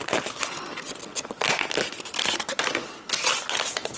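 Sheet of origami paper crinkling as fingers fold and crease it: a string of small, crisp crackles, with a louder crackle a little under two seconds in.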